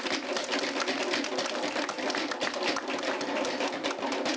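Fast, dense drumming of rapid sharp strokes, with a crowd murmuring beneath.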